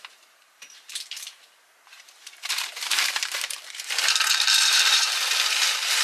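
BBQ corn nuggets poured from a crinkling MRE pouch into a stainless steel tray. There are a few light crinkles of the pouch first, then a steady rattle of the nuggets pattering onto the metal for about two seconds near the end.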